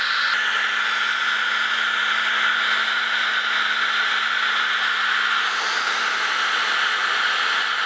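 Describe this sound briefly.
Hand-held hair dryer running on its low speed setting, a steady rush of air with a thin whine, blown over freshly poured epoxy-and-filler mix to draw out surface bubbles. Its sound shifts abruptly a few times.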